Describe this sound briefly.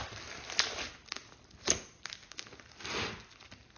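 Hands squeezing, poking and stretching a thick lump of fluffy slime with floam beads mixed in. It gives off crackling pops and tearing sounds in repeated bursts, with short quieter gaps between.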